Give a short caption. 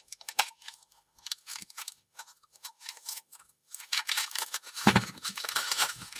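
Foil wrapper of a Kinder Surprise chocolate egg crinkling and tearing in short bursts as it is peeled off.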